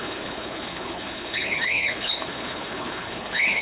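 Red fox kit giving short, high-pitched squeaky whines: a cluster of rising-and-falling calls about two seconds in, and another near the end.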